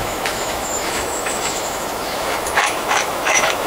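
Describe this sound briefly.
Gear being handled by hand: scattered clicks, small rattles and a few brief scraping rustles, with quiet stretches between.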